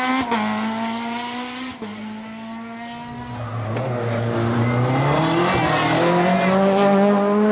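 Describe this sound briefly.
Renault Clio R3 rally cars' naturally aspirated 2.0-litre four-cylinder engines at full throttle, revving up and dropping back again and again through quick gear shifts.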